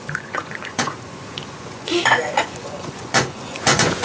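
Light clinks of porcelain teacups and saucers, a few sharp taps, two of them close together near the end, as tea is softly poured into a cup.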